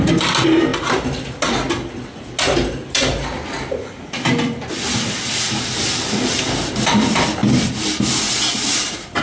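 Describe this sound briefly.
Kitchen cooking noises: a spoon stirring and scraping in a steel pot of tomatoes.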